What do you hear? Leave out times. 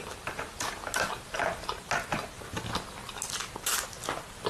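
A person chewing and biting food close to the microphone.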